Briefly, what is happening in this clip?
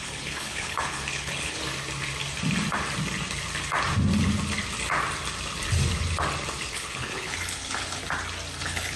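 Kitchen knife slicing peeled chayote on a wooden cutting board.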